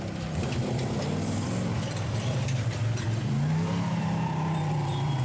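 Off-road race buggy engines revving hard under full throttle as the buggies climb a dirt hill. The engine pitch dips early on, then climbs about three and a half seconds in and holds high.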